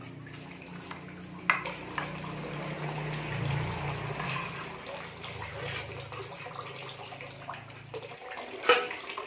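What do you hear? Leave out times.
Tap water pouring steadily into a large metal basin already holding water.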